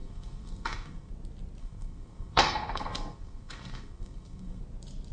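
Metal washers clinking and jangling as hands sift through a box full of them, with scattered light clicks and a louder clatter about two and a half seconds in.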